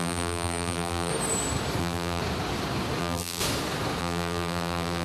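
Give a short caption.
Diesel city buses running at close range.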